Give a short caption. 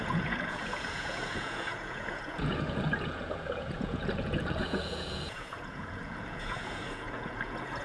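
Scuba diving heard underwater.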